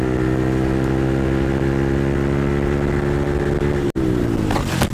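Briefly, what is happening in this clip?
Yamaha MT-15's single-cylinder engine running steadily at speed under wind rush.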